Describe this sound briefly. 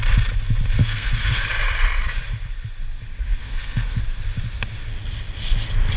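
Skis scraping and hissing over packed snow.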